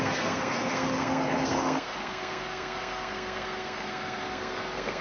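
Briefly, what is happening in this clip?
Garbage truck engine and hydraulics running with a loud, steady hum while the rear lift tips a wheeled bin into the hopper.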